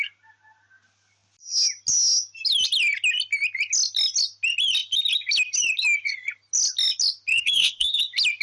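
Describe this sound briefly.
Oriental magpie-robin (kacer) singing a long, varied run of whistled and chattering phrases.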